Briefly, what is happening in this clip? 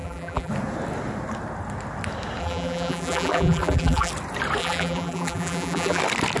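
Shallow river water sloshing irregularly around a steelhead held on a rope stringer at the water's edge, with scattered sharp clicks and knocks and a couple of louder swells.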